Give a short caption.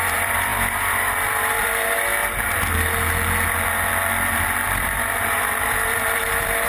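Onboard sound of a classic racing sidecar outfit at full speed: the engine running hard under a heavy wind rumble on the microphone, its note rising and falling through the gears.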